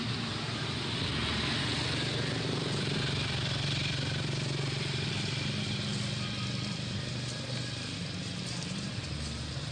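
A motor engine running steadily in the background, a low hum that swells slightly in the middle and eases off again.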